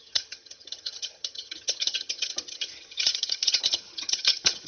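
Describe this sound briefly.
Mustard seeds spluttering in hot sesame oil in an aluminium pot.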